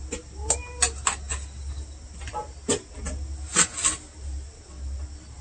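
Metal shovel scraping and knocking as it scoops and tips a wet mortar mix, a string of sharp scrapes and taps. Crickets chirp steadily in the background.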